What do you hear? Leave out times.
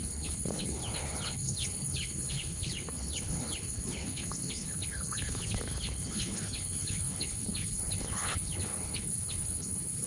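Insect and bird ambience.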